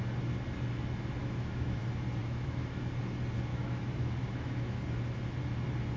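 Steady low hum under a constant hiss, with a faint click near the end.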